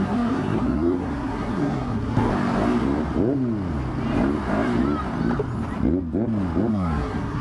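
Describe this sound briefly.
Several motorcycle engines revving hard in first gear at full throttle up a steep slope, their pitch rising and falling over and over.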